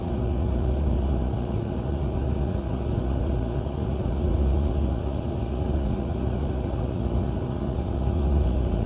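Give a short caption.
Steady low background hum with a faint hiss and a few steady tones, unchanging throughout, like a fan or other running appliance; no speech.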